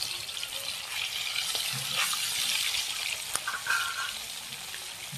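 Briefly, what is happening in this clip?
Salt-and-turmeric-rubbed rupchanda fish pieces frying in hot mustard oil in a kadai: a steady loud sizzle with fine crackles, broken by a few light clicks of a metal spatula against the pan.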